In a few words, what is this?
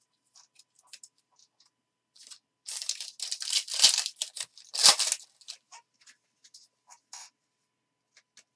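card pack wrapper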